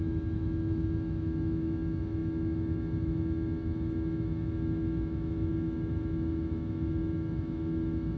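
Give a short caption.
Boeing 737-800's CFM56-7B turbofan engines heard inside the cabin while climbing after takeoff: a steady low rumble with one strong constant hum and several fainter steady tones above it.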